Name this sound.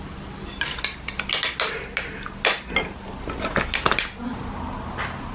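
ice in glass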